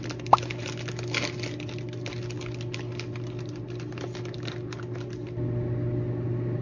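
Thin plastic cake wrapper crinkling and crackling as it is handled and opened, with a short squeak about half a second in. The crinkling stops about five and a half seconds in, leaving a steady low hum.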